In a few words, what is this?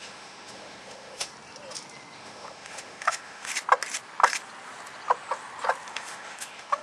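chicken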